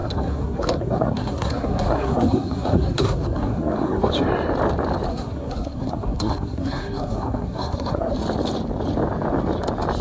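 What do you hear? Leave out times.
Steady background noise on an open boat deck, with scattered clicks and knocks from hands and gear being handled and faint, indistinct voices.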